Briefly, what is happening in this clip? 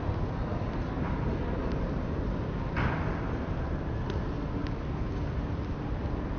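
Shopping mall concourse ambience: a steady low rumble of room noise.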